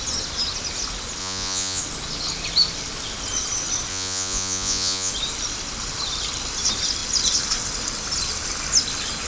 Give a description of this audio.
Recorded close to Battle Sewage Works with Tascam DR-05 and wind muff. Sounds: circular rotating settlement and filter tanks, 80-100 pied wagtails attracted by the insects and several hoots from passing trains.